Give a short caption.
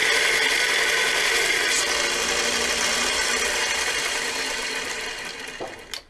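Harbor Freight 1x30 belt grinder, converted to a DC variable-speed motor and running at 50 percent, grinding a steel lathe tool's edge on the abrasive belt.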